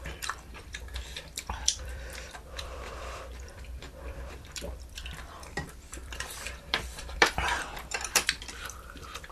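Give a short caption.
People eating soup and side dishes: chewing, with scattered short clicks of utensils against bowls, over a steady low hum.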